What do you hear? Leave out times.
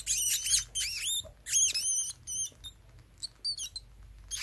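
Pet rats squeaking.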